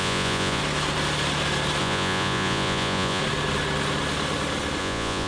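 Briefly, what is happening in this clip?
John Deere 6230 tractor's diesel engine running as it drives past, with its front-mounted rotary brush sweeping gravel and grit off the road surface.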